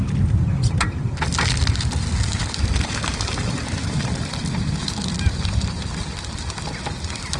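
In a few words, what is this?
goose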